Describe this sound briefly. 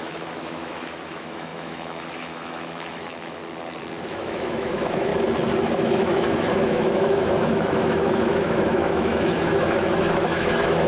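Helicopter engine and rotor noise, loud and steady.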